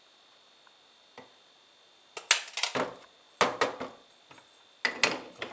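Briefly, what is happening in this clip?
Stovetop moka pot being handled.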